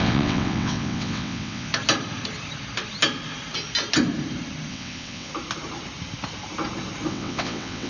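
Light metallic clicks and knocks from hands-on assembly work on a roll forming machine's roller shafts, bunched about one and a half to four and a half seconds in and thinning to faint ticks after, over a steady low workshop hum.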